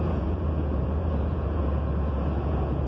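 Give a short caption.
Steady low rumble of a car's engine and tyres on the road, heard from inside the cabin while driving along a highway.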